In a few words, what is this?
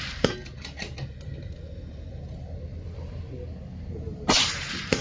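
rifle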